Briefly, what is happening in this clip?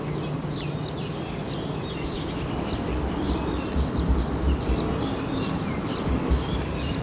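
Birds chirping.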